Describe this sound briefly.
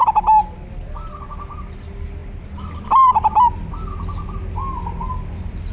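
Zebra dove cooing.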